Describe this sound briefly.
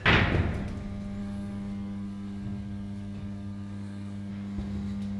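Steady hum of running machinery in a ship's engine room.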